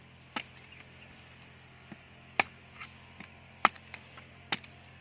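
Machete chopping into the husk of a young green coconut: four sharp blows spaced roughly a second or more apart, with a few lighter taps between them.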